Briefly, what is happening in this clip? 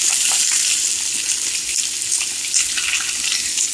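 Tilapia fillets sizzling on a hot grill as lemon juice is squeezed over them.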